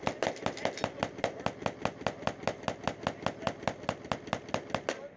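A long, unbroken string of gunshots, evenly spaced at about five a second, some thirty rounds in all, that stops abruptly about four and a half seconds in.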